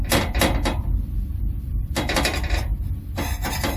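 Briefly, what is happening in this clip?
Table knife scraping and spreading butter across a hot skillet, a series of short rasping strokes at irregular intervals, over a low steady hum.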